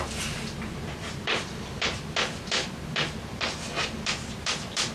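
Chalk tapping and scratching on a blackboard as figures are written: about eleven short, sharp taps, two to three a second, starting about one and a half seconds in.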